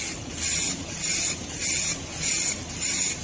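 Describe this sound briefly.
Automatic cutlery feeding and flow-pack wrapping machine running.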